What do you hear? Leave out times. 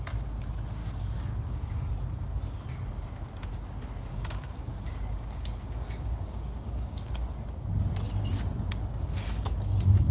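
Metal clinks and rattles from handling a wire transfer cage and catch nets, over a steady low rumble.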